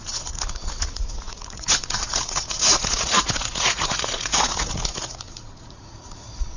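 Foil wrapper of a Panini Certified football card pack being torn open and crinkled by hand: a dense crackling rustle that thins out about two-thirds of the way through as the cards are pulled out.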